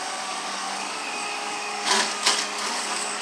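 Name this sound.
motor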